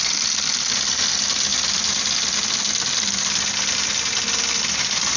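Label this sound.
electric motor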